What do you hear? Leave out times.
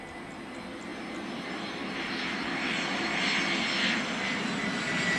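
Airbus A320-214 airliner's twin CFM56 turbofan engines passing low overhead on landing approach.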